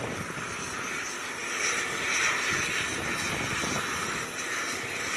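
Helicopter turbine engine running steadily, a continuous whine and rush of noise. The sound cuts out abruptly near the end.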